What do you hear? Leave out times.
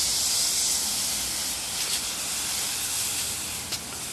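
Push broom sweeping fallen lime leaves across stone paving slabs.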